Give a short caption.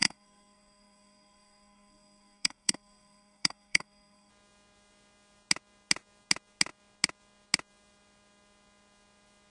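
Computer mouse clicks, each a quick press and release, in irregular clusters as strokes are written on screen.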